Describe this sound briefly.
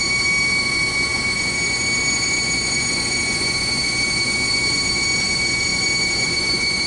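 Stepcraft desktop CNC's stepper motors driving the axes during homing: a steady, fairly quiet high-pitched whine of several fixed tones over a low hum, swelling slightly at times.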